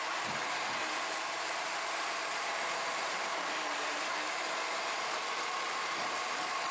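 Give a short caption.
2017 Iveco Acco garbage truck with a Bucher side-loader body running while its hydraulic arm grabs, lifts and tips a wheelie bin into the hopper, with a steady whine over the engine.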